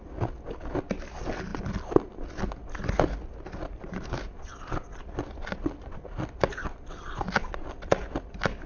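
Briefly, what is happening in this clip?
Close-miked crunching of powdery ice frost: a spoon scraping and scooping frost in a plastic tub and the frost being bitten and chewed, a dense run of small crackles and crunches.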